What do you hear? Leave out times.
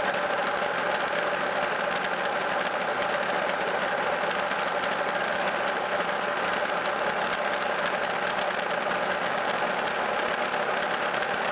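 Vehicle engine running at a steady cruise, its pitch holding level, over constant road and wind noise heard from on board.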